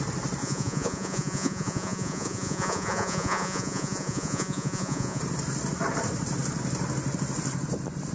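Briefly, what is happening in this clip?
Fishing boat's inboard engine running steadily under the constant hiss of the boat's water-spray jets spattering onto the sea.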